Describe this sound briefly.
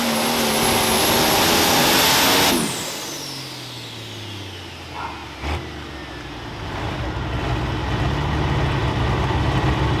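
Turbocharged diesel pulling tractor running at full throttle.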